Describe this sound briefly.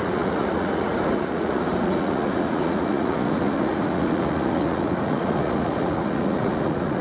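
Class 90 electric locomotive hauling a container freight train past with a steady, loud rolling rumble. After the locomotive passes, a steady drone grows in and the sound gets a little louder as the loaded container wagons roll by.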